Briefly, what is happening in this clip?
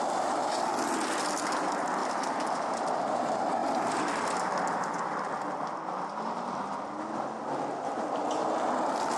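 Cars driving past one after another, engines running over a steady rushing noise that swells and eases.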